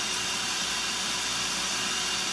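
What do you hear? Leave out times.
Countertop food processor running on high, churning canned chicken, mozzarella and gelatin into a thick paste: a loud, steady motor whine that creeps slightly higher in pitch.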